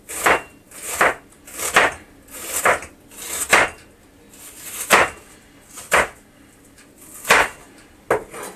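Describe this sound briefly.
Kitchen knife slicing an onion on a wooden cutting board.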